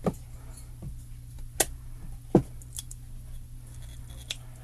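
Scattered sharp plastic clicks and taps, about five, as small stamp ink pads in plastic cases are handled, opened and closed, two of them louder snaps.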